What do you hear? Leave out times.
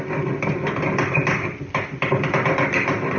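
A spoon stirring and mashing soft butter in a ceramic bowl: a steady run of irregular clicks and scrapes of the spoon against the bowl, with a few sharper knocks.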